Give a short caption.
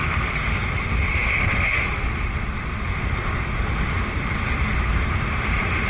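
Steady rush of airflow over the microphone of a paraglider pilot's head-mounted camera in gliding flight, a low rumble with a hiss that swells and dips.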